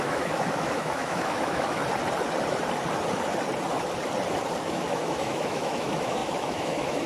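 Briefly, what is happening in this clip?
Stream water rushing and splashing over rocks in a steady rush.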